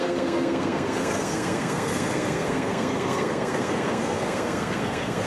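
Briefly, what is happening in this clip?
Piedmont passenger train passing close by behind its diesel locomotive.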